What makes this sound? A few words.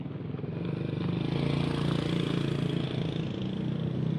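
vehicle engine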